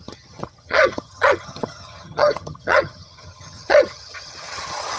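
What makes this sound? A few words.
dog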